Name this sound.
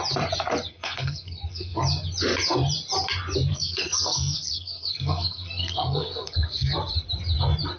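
chicken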